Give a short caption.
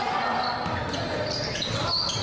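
Live game sound from an indoor basketball court: a basketball bouncing on the hardwood floor and the knocks of play, under indistinct shouts and talk from players and spectators, echoing in the large hall.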